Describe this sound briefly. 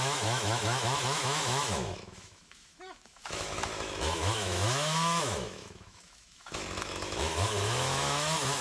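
Two-stroke chainsaw running at high revs while cutting wood, its pitch wavering and sweeping up and down.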